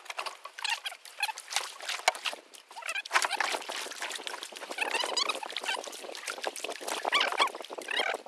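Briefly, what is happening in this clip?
Kayak paddle strokes: water splashing and dripping off the paddle blades, over and over, with birds chirping over it.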